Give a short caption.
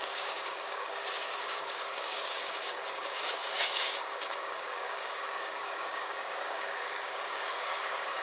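Plastic bag crinkling and rustling in several bursts as marinated chicken pieces are tipped out of it, over a steady background hum.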